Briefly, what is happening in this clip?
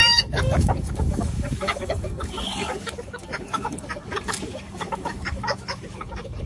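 Backyard chickens clucking, with roosters crowing at intervals, over the low rustle and thumps of someone walking on dirt.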